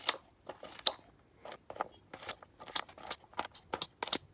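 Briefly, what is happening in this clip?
Plastic bag crinkling and tearing in several bursts.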